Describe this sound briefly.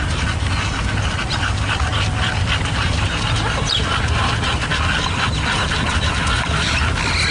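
Several English bulldogs panting steadily as they trot on leashes during an exercise walk, with scattered scuffs and taps of footsteps on the path.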